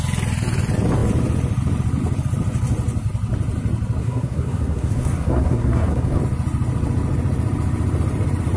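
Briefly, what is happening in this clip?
Vehicle engine and tyre rumble while driving on a rough dirt road.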